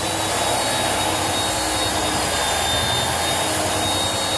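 Handheld belt sander running steadily while pressed on a hardwood panel of padauk and Peruvian walnut, coarse 50-grit belt rasping the wood, with a steady high whine from the motor and belt.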